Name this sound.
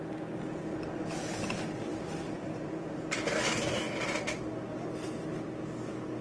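phone handling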